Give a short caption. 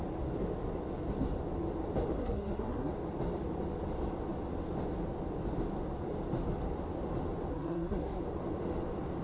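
KiHa 40 diesel railcar under way, its engine and wheels on the rails making a steady running noise.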